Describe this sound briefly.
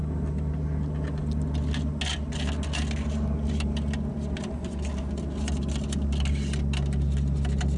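Metal tongs, a metal tray and a wire grill basket clinking and scraping together as marinated pork is slid onto the basket and the basket is closed.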